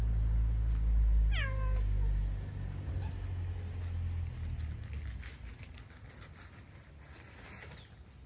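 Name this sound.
cat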